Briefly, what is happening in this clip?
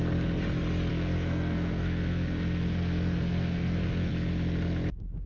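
Polaris Hammerhead GTS 150 go-kart's 150cc single-cylinder four-stroke engine running at a steady speed under load, towing a rider through snow.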